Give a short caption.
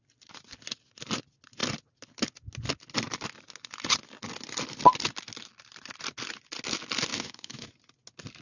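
Plastic packaging and bubble-wrap bags crinkling and rustling as they are handled and packed.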